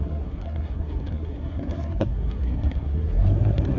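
Low engine and cabin rumble of a car waiting at a light, growing louder about three seconds in as the car pulls away.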